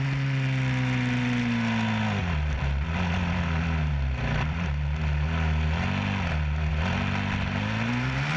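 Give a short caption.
An engine running, its pitch rising and falling as the revs change.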